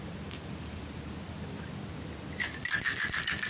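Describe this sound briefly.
Small cosmetic items clicking against a glass bowl.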